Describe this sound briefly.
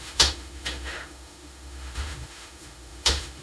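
Knife cutting potatoes on a cutting board: about seven sharp knocks of the blade on the board, spaced unevenly, with faint handling sounds between.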